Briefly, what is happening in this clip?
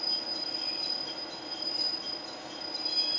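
Diesel railcar's brakes squealing in one steady high-pitched tone as it slows into a station, over the low drone of the running train.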